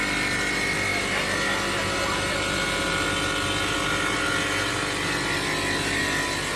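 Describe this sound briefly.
Stone CNC sink cut-out machine running, its spindle driving a wheel around the cut-out edge of a stone countertop slab under water coolant: a steady mechanical whine with a hiss.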